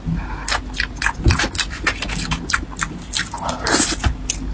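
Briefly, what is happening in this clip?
Close-miked eating sounds of soft matcha mousse cake: many short wet mouth smacks and chewing clicks, with a metal knife and fork tapping and scraping on the cake's plastic tray.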